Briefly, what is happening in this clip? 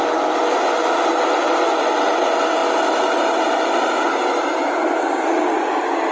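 JCB tracked excavator's diesel engine and hydraulics running steadily while digging mud, with a whir whose pitch rises and falls now and then as the arm works.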